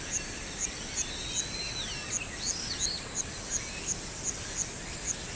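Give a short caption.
Summer countryside ambience.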